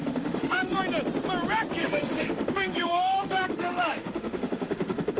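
A man's voice carrying on over a continuous rapid rattling pulse, about eight beats a second, that comes to the fore after about four seconds.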